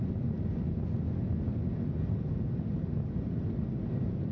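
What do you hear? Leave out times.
Airbus A320 cabin noise during the takeoff run: a loud, steady, low rumble of the jet engines at takeoff power and the wheels on the runway, heard from inside the cabin.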